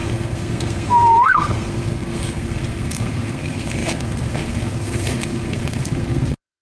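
A short whistle, about half a second long: one steady note that then slides sharply upward, heard over faint steady background noise.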